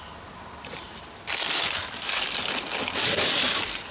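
Thin plastic sheet crinkling as it is peeled off the base of a leather-hard clay mug and handled, starting about one and a half seconds in.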